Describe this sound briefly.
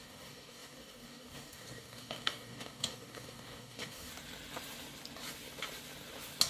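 Sliced ginger bubbling in thickened sugar syrup in a nonstick wok on medium heat, being made into candied ginger. Wooden chopsticks click sharply against the pan now and then as the slices are stirred.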